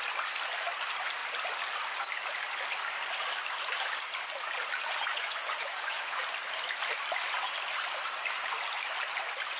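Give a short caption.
Running water of a stream: a steady, even splashing hiss with no deep rumble.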